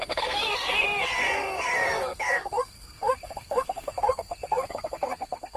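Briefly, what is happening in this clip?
White-breasted waterhens calling.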